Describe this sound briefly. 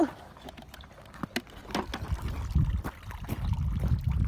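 Pond water trickling and splashing as the garden fountain's pipe fittings are handled in the water, with a few sharp knocks.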